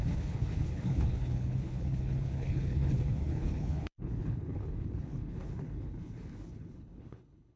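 Steady low road and engine rumble of a car driving in city traffic, heard from inside the cabin. It drops out for an instant about three and a half seconds in and fades away near the end.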